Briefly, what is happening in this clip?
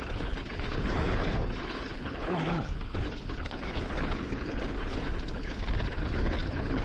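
Wind buffeting the camera microphone and tyres rolling over dirt as an e-mountain bike descends a trail, with frequent knocks and rattles over bumps.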